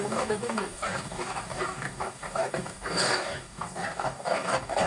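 A spoon stirring and scraping through a wet, spiced tomato-and-onion curry base in an aluminium pot, with irregular scrapes and light knocks against the pot.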